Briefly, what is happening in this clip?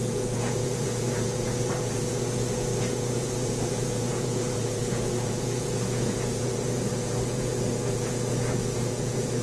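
Steady low mechanical hum with an even hiss, like a fan running, with a few faint light taps scattered through it.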